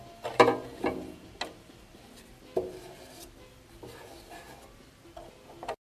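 Scroll saw cutting through a wooden board, with sharp knocks that ring briefly every second or two over a low running noise. The sound cuts off abruptly near the end.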